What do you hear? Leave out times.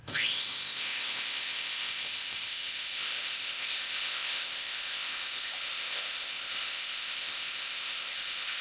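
Pilot-arc plasma cutter cutting through 10 mm steel plate on air from an external compressor at 4 bar. The arc starts abruptly with a brief rising whine.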